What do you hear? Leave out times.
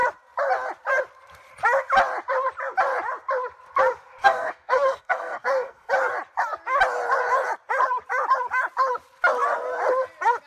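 Several Treeing Walker coonhounds barking treed at the base of a tree, a fast, unbroken run of overlapping barks and bawls: the sign that they have a raccoon treed.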